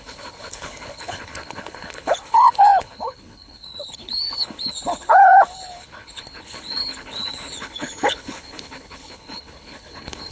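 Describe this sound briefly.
Beagle and American foxhound digging at an armadillo burrow, panting hard and scratching at the soil. They give four short, high whines.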